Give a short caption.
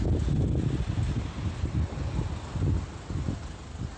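Town street ambience: road traffic going by.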